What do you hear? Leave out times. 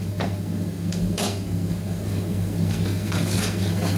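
Scattered clinks and knocks of dishes and utensils as butter is handled and unwrapped for a cake batter, over a steady low hum. The knocks come at uneven intervals.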